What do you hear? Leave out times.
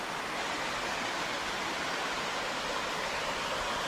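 Tall monsoon waterfall plunging from a great height: a loud, steady rush of falling water.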